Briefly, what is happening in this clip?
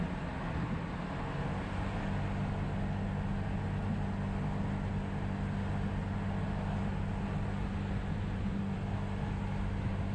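2020 Yamaha SMax scooter's 155 cc single-cylinder engine running steadily at cruising speed over a constant rush of wind and road noise.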